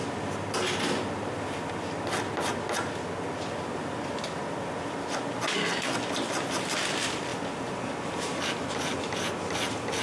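Pastel pencil stroking and rubbing on paper: short scratchy strokes scattered through, a longer scratchy run about five seconds in, and quicker strokes near the end, over a steady room hum.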